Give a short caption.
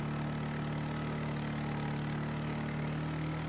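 Off-road vehicle's engine running steadily while driving slowly along.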